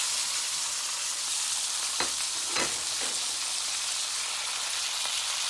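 Sliced carrots, snow peas and mushrooms sizzling in hot olive oil in a cast-iron wok just after going in: a steady, loud frying hiss. A couple of brief crackles about two to three seconds in.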